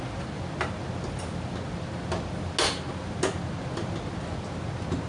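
Small plastic toy pieces clicking and tapping against a plastic toy camper and tabletop: a handful of light, irregular clicks, the sharpest about halfway through.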